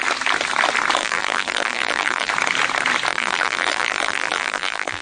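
Crowd of guests applauding, the rapid clapping thinning out near the end.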